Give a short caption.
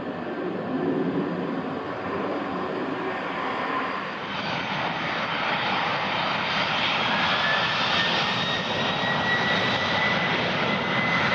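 Boeing 767-300 airliner's twin General Electric CF6-80C2 turbofans spooling up to takeoff thrust for the takeoff roll.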